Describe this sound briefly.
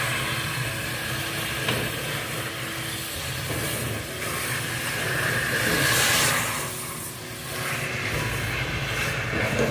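Chicken pieces frying in oil and turmeric in a pot, stirred with a spatula.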